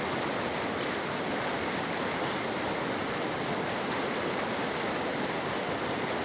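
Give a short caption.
Karjulanjoki river in spring flood, water rushing through the rapids with a loud, steady rush.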